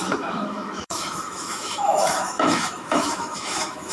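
Wooden spatula stirring black sesame seeds as they dry-roast in a nonstick pan: a rustling scrape of seeds across the pan, with a couple of sharp knocks of the spatula against the pan about two and a half and three seconds in.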